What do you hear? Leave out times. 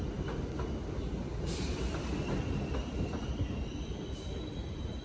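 R62A subway train pulling into an elevated station and slowing.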